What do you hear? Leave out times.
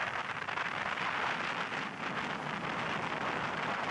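Wind rushing past the microphone at an open window of a moving diesel-hauled passenger train, over the train's running noise: a loud, steady rush.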